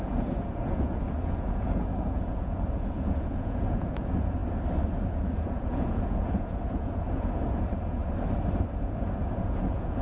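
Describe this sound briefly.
Passenger train in motion, heard from inside the carriage: a steady noise of wheels on rails and coach movement.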